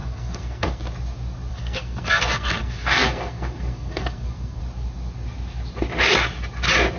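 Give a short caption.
Hands handling the drone's packaging during unboxing: a series of short rubbing and scraping sounds.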